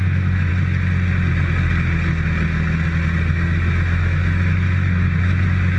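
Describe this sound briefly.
Dirt-track race car's engine running steadily at a constant, moderate speed, heard from inside the cockpit.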